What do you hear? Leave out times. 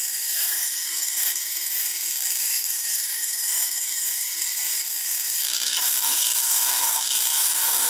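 Woodshop power tools running in a string of short takes, steady machine tones changing from take to take.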